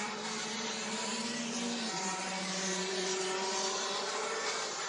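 Racing kart engines running hard as several karts lap the circuit, their engine notes at different pitches overlapping; one note drops in pitch about two seconds in.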